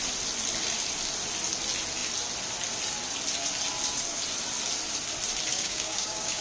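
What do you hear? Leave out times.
Steady rain falling on wet, puddled stone paving: an even hiss of countless drops splashing.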